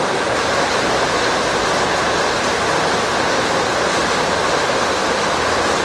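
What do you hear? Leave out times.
Steady, even rushing noise like a hiss of running water, unchanging in level throughout.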